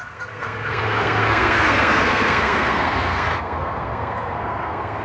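A train crossing the brick railway bridge, a rushing rumble that swells and then drops away abruptly about two-thirds of the way in. A steady low hum runs underneath.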